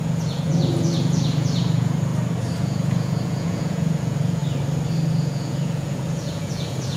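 Birds and insects: a bird calls in quick runs of short falling chirps, once near the start and again near the end, over a steady high insect drone and a low steady hum.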